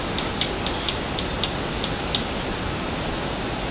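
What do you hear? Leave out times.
Computer mouse clicking.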